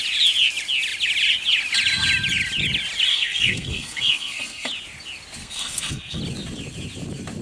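A flock of purple martins chattering, many quick overlapping chirps and calls without pause. A low rumble comes and goes underneath.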